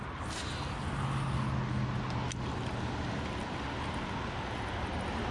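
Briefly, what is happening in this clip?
Bow-mounted electric trolling motor running with a steady low hum over a haze of outdoor noise.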